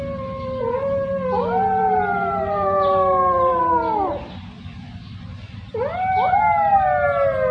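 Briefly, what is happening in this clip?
Young kittens meowing: long drawn-out calls, each sliding slowly down in pitch, two or more voices often overlapping, with two short pauses between bouts.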